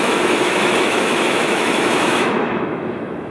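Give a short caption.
Hose-fed power wrench working a large nut on a rotary kiln section.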